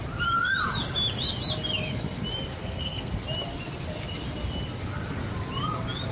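Birds chirping and calling in short rising and falling whistled notes, over a steady low outdoor rumble.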